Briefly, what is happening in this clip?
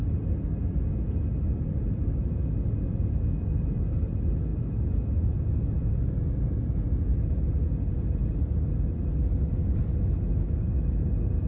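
Airbus A320 airliner on its takeoff roll, heard from inside the cabin by the wing: the jet engines at takeoff thrust and the wheels on the runway make a loud, steady, deep rumble.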